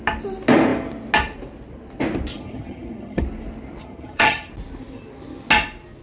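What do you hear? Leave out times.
Sesame seeds being pounded with a pestle in a mortar.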